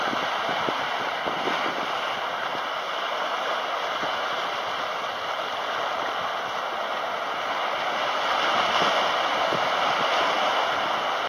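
Small waves washing and splashing over a low rock in open water, a steady rushing slosh that swells slightly about eight and a half seconds in and cuts off suddenly just before the end.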